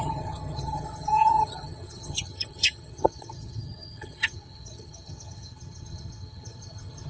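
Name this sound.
animal call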